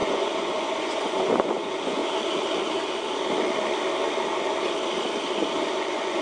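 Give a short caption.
A steady mechanical hum with several held tones and no deep bass, unchanging throughout, with a few faint clicks here and there.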